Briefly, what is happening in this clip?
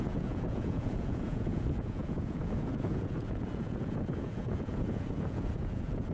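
Wind rushing and buffeting on the microphone through an open window of a moving car, with the car's road and engine noise underneath, loud and steady.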